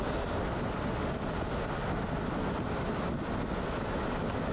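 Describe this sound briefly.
Steady engine and road noise from a car on the move, heavy in the low end.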